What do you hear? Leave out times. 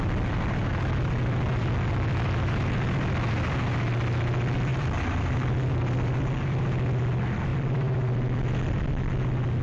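MPI MP36PH-3C diesel locomotive with its 16-cylinder EMD 645 prime mover working under power as it shoves the departing commuter train away, a loud steady engine drone.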